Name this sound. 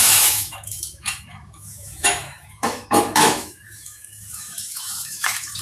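pouring grain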